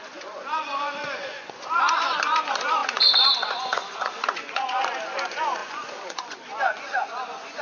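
Players' voices shouting across an open football pitch, with one short, shrill blast of the referee's whistle about three seconds in, signalling a stoppage.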